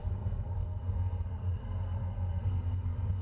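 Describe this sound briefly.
Steady low rumble of a bicycle rolling over cobblestones, shaken through a handlebar-mounted action camera, with scattered knocks from bumps.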